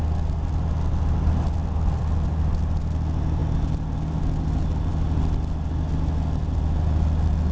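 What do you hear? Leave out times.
Vehicle engine and exhaust droning steadily at highway cruising speed, heard from on board, with tyre and road noise underneath.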